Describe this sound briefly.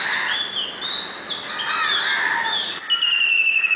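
Dawn chorus of several bird species calling and singing together, with harsher short calls among them.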